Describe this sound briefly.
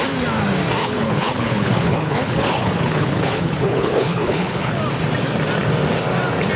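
A pack of dirt bike and ATV engines running together, several revving at once so their pitches rise and fall over one another above a steady drone of idling engines.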